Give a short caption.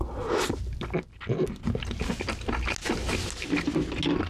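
Close-miked ASMR eating of king crab: chewing of crab leg meat, with crunching and clicking as the shell-on legs are handled and the meat pulled out.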